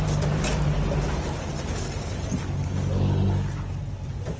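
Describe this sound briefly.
A motor vehicle engine running close by, its low hum swelling and easing several times.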